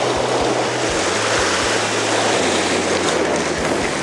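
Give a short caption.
Sea surf washing and breaking against a rocky shoreline, a steady rushing of water.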